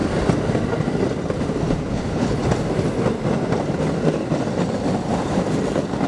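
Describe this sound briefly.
Staten Island Railway R44 subway train approaching and running past.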